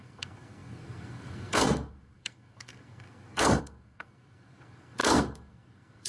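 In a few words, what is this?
pistol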